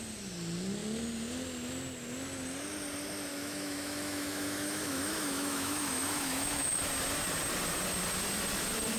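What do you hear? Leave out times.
Super stock diesel pulling truck's engine running hard under load.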